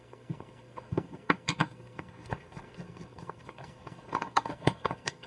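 Small screwdriver working screws out of a plastic multimeter case, with small screws handled between the fingers: scattered light clicks and taps, busiest about one and a half seconds in and again around four and a half to five seconds in. The screws are machine-threaded rather than self-tapping.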